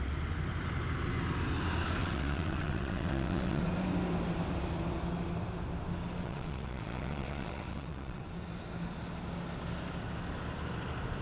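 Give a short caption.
Diesel engine of a loaded logging truck pulling by on the road with tyre noise, amid passing traffic.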